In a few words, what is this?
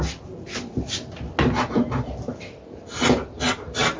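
scissors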